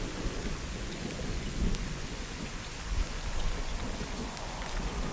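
Outdoor ambience: an uneven low rumble with a faint hiss over it, cutting off abruptly near the end.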